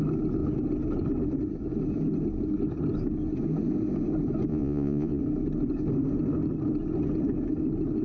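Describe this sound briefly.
Ultra4 off-road race car's engine running steadily under load, loud and close, heard from a camera mounted on the car as it drives.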